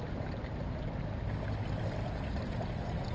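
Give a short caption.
Water trickling and light splashing as a soaked life jacket is handled aboard a kayak, over a steady low rumble, with a few brief rustles.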